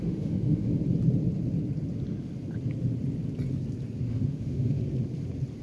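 Rolling thunder from a nearby lightning storm: a long, low, continuous rumble that eases off near the end.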